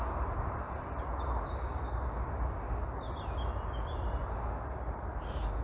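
Small birds chirping, with short calls and quick twittering runs of high notes several times, over a steady low rumble of background noise.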